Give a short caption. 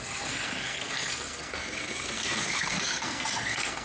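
Two Porsche 917 slot cars racing on a plastic track.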